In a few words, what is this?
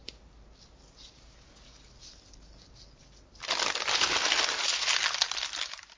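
plastic wrap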